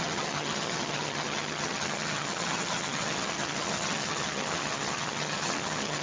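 Waterfall: whitewater rushing steadily over rock ledges, an even, unbroken rush of water.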